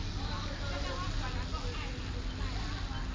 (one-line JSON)
{"title": "Perfection park, Taipei City - park", "date": "2012-06-23 07:55:00", "description": "Standing next to the embankment, Sony PCM D50 + Soundman OKM II", "latitude": "25.10", "longitude": "121.54", "altitude": "14", "timezone": "Asia/Taipei"}